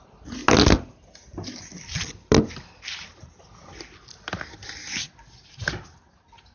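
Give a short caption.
Fingers squeezing and poking wet, translucent gel in a clear plastic container: irregular wet squelches and clicks with knocks of the container.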